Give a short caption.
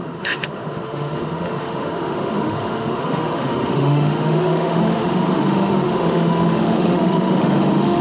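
Ford 6.0 Power Stroke V8 turbo diesel heard from inside the cab: a few sharp clicks.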